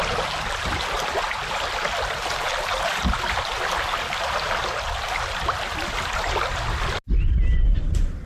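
Water of a stream flowing and babbling steadily, cut off suddenly about seven seconds in; then wind rumbling on the microphone.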